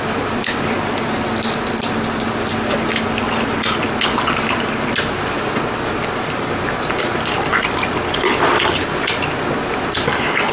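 Close-miked mouth sounds of eating a pork rib held in the hands: biting and gnawing meat off the bone, with scattered wet smacks and clicks from lips and teeth.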